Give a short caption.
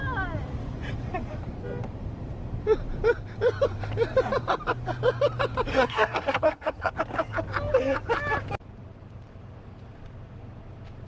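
People laughing inside a pickup truck's cab over the steady low hum of the truck's engine.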